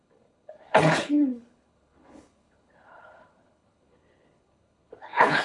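A woman sneezing twice, about four and a half seconds apart: each a quick intake of breath, then a loud burst that ends in a falling voiced tail.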